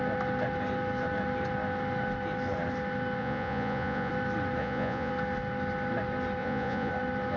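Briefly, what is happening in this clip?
Steady airliner cabin noise on the ground: a constant hum with several unchanging whining tones from the Ryanair Boeing 737's systems, and passengers talking faintly underneath.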